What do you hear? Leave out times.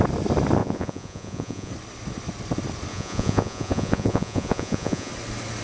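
Engine of a 2005 Chevrolet 2500HD utility truck idling steadily.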